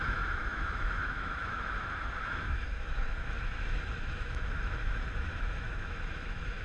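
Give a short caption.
Airflow rushing over the microphone of a paraglider pilot's body-mounted camera in flight: a steady hiss over a low buffeting rumble that swells and eases.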